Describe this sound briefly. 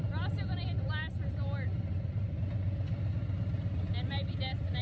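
Harley-Davidson V-twin motorcycle engine running steadily and loudly under way. Short wavering higher-pitched sounds come and go above it.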